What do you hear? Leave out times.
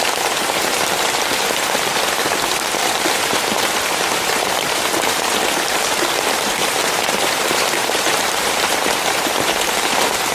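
Steady rain falling: an even, continuous hiss with scattered individual drop ticks, unchanging throughout.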